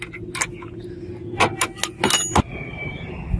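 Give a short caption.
Angle grinder with an abrasive disc cutting into a steel blade blank along a marked line.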